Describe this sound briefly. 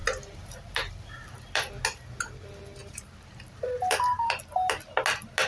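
A spoon clinking and scraping against a bowl while stirring brown sugar into thick chocolate cake batter.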